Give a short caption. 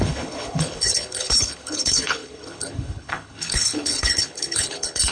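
Rolling pin clicking and knocking irregularly against a rolling board as a paratha is rolled out.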